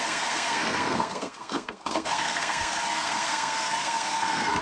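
StrikeMaster Lithium 40V battery-powered ice auger drilling through lake ice, its motor running with a steady whine. It drops off briefly about one and a half seconds in, picks up again, and stops just before the end.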